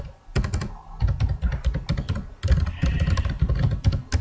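A password being typed on a computer keyboard: a quick run of key clicks with a couple of short pauses, stopping near the end.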